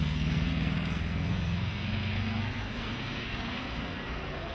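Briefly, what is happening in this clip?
A car driving past close by.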